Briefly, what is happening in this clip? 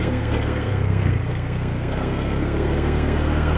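Yamaha Xeon 125 scooter's single-cylinder four-stroke engine running steadily under throttle, pulling up a steep climb.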